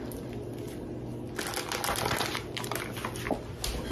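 Plastic meat packaging crinkling and rustling as a raw pork shoulder is unwrapped and handled on a wooden cutting board. The crackling starts about one and a half seconds in, after a single light click.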